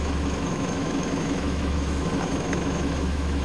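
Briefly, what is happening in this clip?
A vehicle engine running steadily close by.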